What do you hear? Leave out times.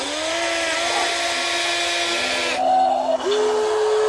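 Electric motors of a WLtoys 16800 RC excavator whining as the boom, arm, bucket and turntable are worked in turn.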